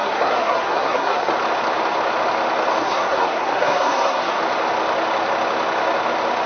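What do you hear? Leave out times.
Neoplan N4426/3 double-decker bus under way, its MAN D2866LOH27 12-litre straight-six diesel and ZF 5HP602C automatic gearbox giving a steady drone, heard on board, with no gear change.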